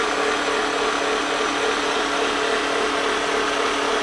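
Gear-driven forced-rotation dual-action paint polisher running steadily at a raised speed, its foam pad held still against a glass panel: an even motor hum with a few steady tones.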